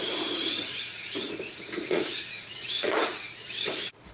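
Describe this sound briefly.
Small tracked sumo robot's electric drive motors whining in bursts as it spins, charges and pushes, with sharp clicks and knocks throughout.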